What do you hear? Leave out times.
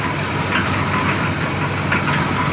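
Steady drone of construction machinery running.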